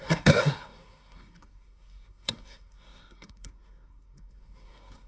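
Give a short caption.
Small clicks, taps and scrapes of metal carburetor parts being handled and pried apart on a paper-towel-covered bench as the stuck fuel-pump diaphragm is peeled off. A few sharper knocks stand out.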